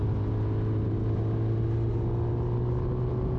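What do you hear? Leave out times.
Kawasaki Ninja ZX-10R's inline-four engine running under way.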